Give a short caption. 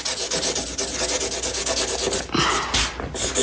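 Brown Sharpie felt-tip marker scribbling on paper in quick back-and-forth strokes as an area is coloured in.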